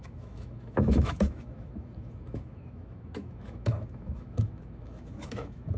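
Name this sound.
plastic slide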